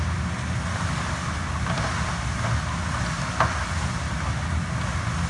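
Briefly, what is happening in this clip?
Yanmar HS2000 sugarcane harvester working in cane: a steady engine drone under a dense high hiss with scattered snaps from the cane being cut.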